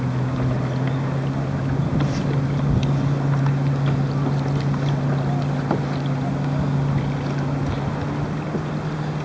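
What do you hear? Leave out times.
A steady low drone on an even wash of water noise while a kayak moves across a lake.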